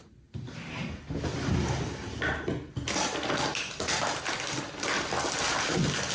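Irregular handling noise at a wooden watchmaker's bench: soft rustling with several small sharp taps and clicks, starting abruptly after a brief silence.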